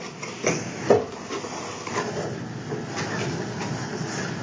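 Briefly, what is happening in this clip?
Handling noise: scattered knocks, clicks and rustles as a Glock 19 pistol is packed back into its evidence box.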